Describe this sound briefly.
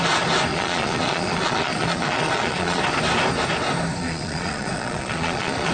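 Handheld gas torch flame hissing steadily while it heats an aluminum bracket for brazing with aluminum rod.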